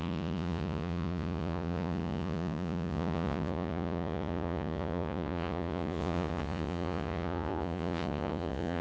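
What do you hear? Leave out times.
KTM 390's single-cylinder engine running at fairly steady revs while the motorcycle is ridden, under heavy wind noise on the microphone.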